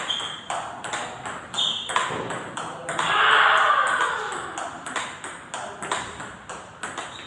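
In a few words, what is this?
table tennis ball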